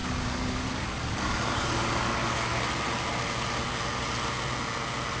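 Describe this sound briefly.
A 16-inch Tornado RC electric boat, 9.6-volt powered, running across the water. Its motor and wake make a steady whirring hiss over a low hum.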